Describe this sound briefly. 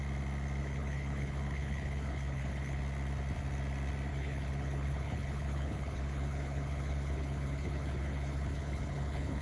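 Yanmar FX32D compact tractor's diesel engine running steadily under load while driving a GEO SBb-145 stone burier, whose rotor churns through the soil.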